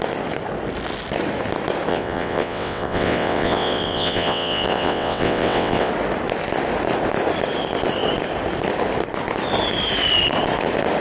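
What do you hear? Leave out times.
Many fireworks and firecrackers going off at once: a dense, continuous crackle of pops and bangs.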